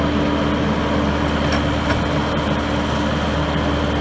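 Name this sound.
track loader engine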